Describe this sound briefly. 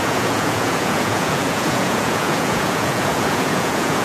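A mountain stream running: an even, unbroken rush of water.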